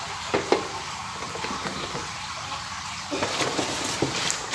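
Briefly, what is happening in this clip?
Handling noise as a metal rack-mount audio processor is lifted out of its cardboard box and set down on a wooden board.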